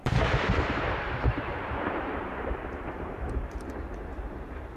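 Aerial fireworks shell bursting with a loud boom about a quarter-second in, followed by a few quick reports and a long rumbling echo that slowly fades. Another boom comes right at the end.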